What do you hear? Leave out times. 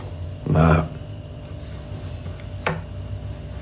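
Pencil drawing on paper: a few short, scratchy strokes.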